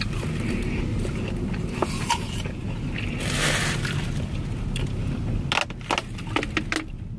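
Thin plastic water bottle crackling several times in quick succession near the end as she drinks from it, with a few earlier clicks, over a low steady rumble inside the car.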